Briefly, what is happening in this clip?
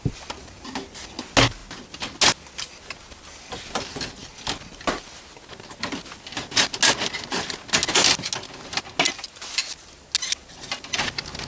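Irregular clicks and clacks of plastic circuit breakers and metal being handled in an open breaker panel, as breakers are unclipped and snapped onto the bus bar.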